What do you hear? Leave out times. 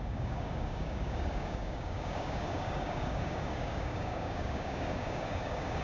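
Airbus A320-232 jet engines (IAE V2500 turbofans) at takeoff thrust as the airliner lifts off and climbs away: a steady, deep rushing noise that grows slowly fainter as the jet gains distance.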